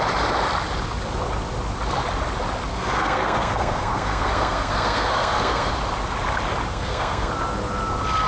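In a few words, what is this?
waves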